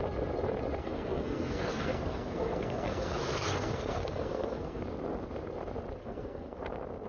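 Wind buffeting an outdoor phone microphone: a steady, rough rumble with brief hissing swells about one and a half and three and a half seconds in, fading out gradually near the end.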